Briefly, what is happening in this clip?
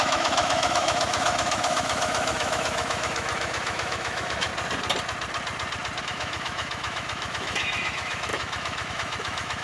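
Kubota RT140 single-cylinder diesel engine of a two-wheel walking tractor running steadily.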